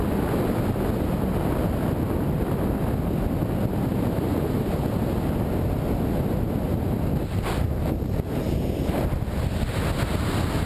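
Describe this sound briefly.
Airflow buffeting the microphone of a camera riding on a paraglider in flight: a steady loud rushing, swelling briefly several times.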